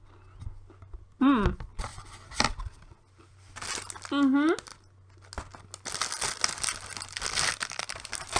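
Clear plastic packaging of a tray of savoury biscuits being handled, a dense crackling rustle that starts about two-thirds of the way in and is the loudest sound. Before it come two short closed-mouth hums and a few faint clicks.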